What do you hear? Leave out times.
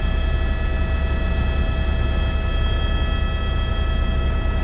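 Helicopter in climbing flight, heard from inside the cabin: a loud, steady deep rotor drone with a steady engine whine over it.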